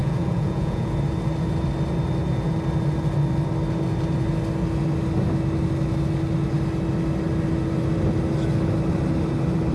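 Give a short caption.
Steady drone inside an Airbus A320's cabin on the ground after landing: the idling engines and the cabin air system, with a low hum and a few held tones.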